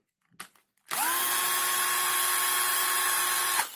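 Sakuma cordless drill/driver's motor triggered after a small click: it spins up with a quick rising whine, runs steadily for under three seconds and stops. It runs strongly on its rebuilt 18650 lithium-ion battery pack.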